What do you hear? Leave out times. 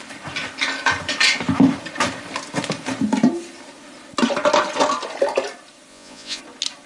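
Irregular light clinks and knocks of a metal bowl and a wooden spoon being handled. They come in two clusters with a short pause between.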